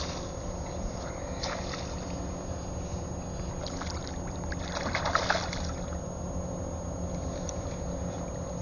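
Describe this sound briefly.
Steady low rumble of wind on the microphone, with a few short water splashes from a sea trout being played and landed by hand in shallow water.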